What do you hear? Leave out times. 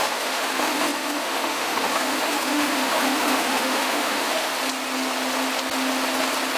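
Steady rainfall: a dense, even hiss of rain with no single drops, gusts or thunder standing out.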